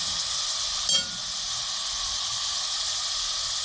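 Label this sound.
frying food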